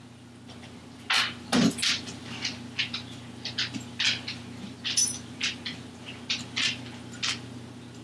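A dog getting down off a kitchen counter: a few sharp knocks and clatters about one to two seconds in, then scattered lighter clicks for several seconds, over a faint steady hum.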